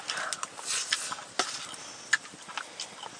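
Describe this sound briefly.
Eating by hand from a steel plate: irregular sharp clicks and scrapes of fingers on the metal, with close-up chewing and lip-smacking.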